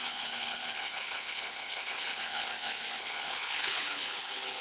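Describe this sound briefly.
Angle grinder with an abrasive disc running at a steady high whine as it grinds the cut end face of a steel chain-link bar bright.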